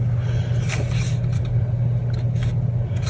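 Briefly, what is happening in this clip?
Scrapbook paper rustling and scraping in scattered short rustles as a torn sheet is handled and slid over a planner page, over a steady low hum.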